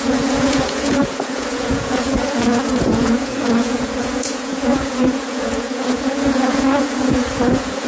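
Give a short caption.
Honeybees (Apis mellifera) buzzing in numbers around opened hives: a steady low hum. Frequent short knocks and clicks from hive equipment being handled sound over it.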